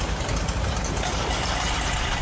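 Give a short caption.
Mud boat surface-drive engines running steadily under way.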